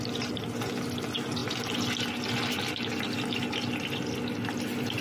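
Stuffed bitter gourds sizzling and crackling in hot oil in a steel kadhai, with a steady hum underneath.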